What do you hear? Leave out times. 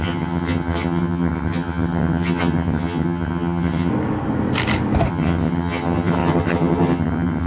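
Fingers handling a laptop's flat ribbon cable and its connector on the motherboard.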